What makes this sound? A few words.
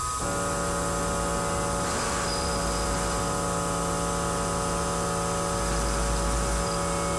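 milling machine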